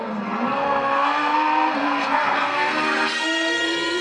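Racing sports prototype's engine accelerating hard up a hill-climb course, the revs climbing, dropping with an upshift about two seconds in, then climbing again. Near the end a piercing high-pitched tone cuts in abruptly over it.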